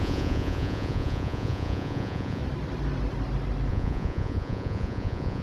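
Wind buffeting the microphone: a wavering low rumble over a steady hiss.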